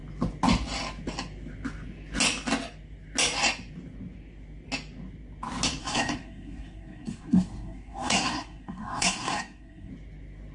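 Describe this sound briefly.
Kitchen knife cutting bell peppers on a plastic cutting board: irregular sharp cuts and knocks, some single and some in quick clusters, with short pauses between.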